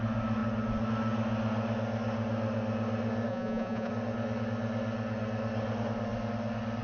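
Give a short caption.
Heavy diesel engine of track-maintenance machinery running at a steady pitch.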